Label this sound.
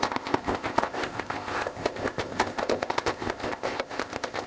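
firecrackers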